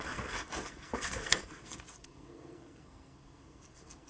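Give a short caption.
Thin plastic keyboard membrane of an Amiga A600 and its printed ribbon tail crinkling and rustling as it is handled and turned over: irregular crackles and scrapes.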